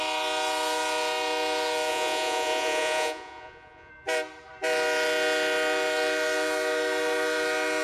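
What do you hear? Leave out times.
Diesel locomotive air horn sounding the grade-crossing signal of long, long, short, long.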